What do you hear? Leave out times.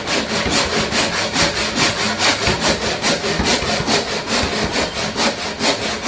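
D-Xplore Teflon-coated hand saw cutting across a wooden beam in a steady, even rhythm of back-and-forth strokes, the teeth rubbing through the wood on each stroke.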